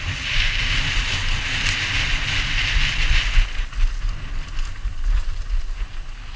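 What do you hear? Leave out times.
Wind buffeting a helmet-mounted camera's microphone as a mountain bike descends a rough dirt trail, with a heavy low rumble from the bike over bumps.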